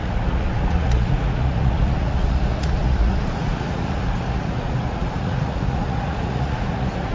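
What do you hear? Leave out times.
Road traffic passing: a vehicle's engine and tyres make a steady low rumble.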